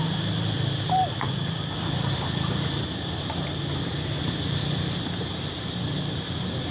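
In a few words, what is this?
rooster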